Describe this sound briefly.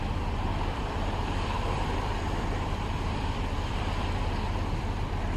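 Steady wind rumble on the microphone mixed with small waves washing on a rocky shore.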